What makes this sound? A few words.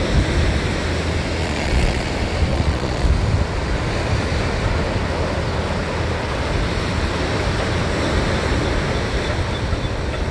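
ocean waves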